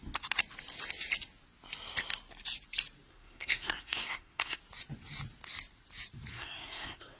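Threaded end cap of a Coast HP10R metal torch being screwed onto the body by hand: an irregular run of short scraping rasps from the threads, mixed with light handling clicks.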